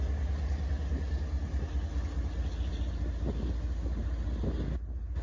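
CSX GE ES40DC diesel-electric locomotive passing close by, its diesel engine giving a steady, low pulsing rumble, with wind buffeting the microphone.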